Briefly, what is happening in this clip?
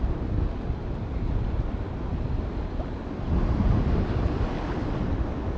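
Wind buffeting the microphone with a steady rumble, over the wash of choppy sea water.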